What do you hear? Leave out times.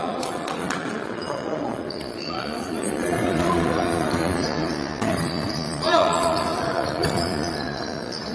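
Basketball game in a large sports hall: a ball bouncing on the wooden court.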